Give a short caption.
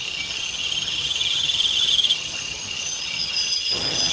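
Night insects chirping in a steady chorus, short repeating pulses at several high pitches.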